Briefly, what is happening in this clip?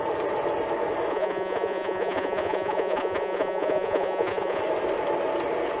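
Lionel O-scale model tank cars rolling past on the track.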